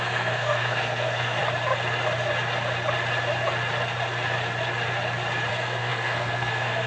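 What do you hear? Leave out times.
Small benchtop lathe running steadily with a constant motor hum and whine, while a strip of 220-grit emery cloth is held against the spinning turned part to polish it.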